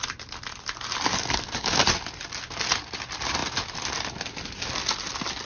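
Crinkly packaging of small craft kits being handled and opened, an irregular crinkling that is loudest about two seconds in.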